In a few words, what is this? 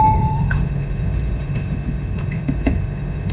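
glass jar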